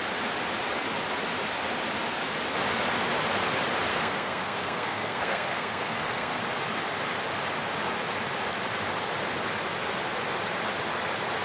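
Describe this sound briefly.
Shallow stream flowing over rocks.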